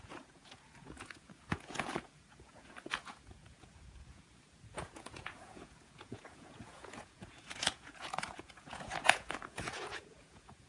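Plastic sleeve pages of a trading card binder rustling and crinkling as they are handled and turned, in irregular rustles with sharp crackles about one and a half seconds in and again, loudest, near the end.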